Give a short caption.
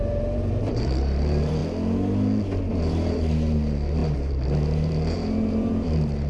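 Audi Sport Quattro S1's turbocharged five-cylinder engine heard from inside the cabin, driven hard: its pitch repeatedly climbs under acceleration and drops through gear changes and braking.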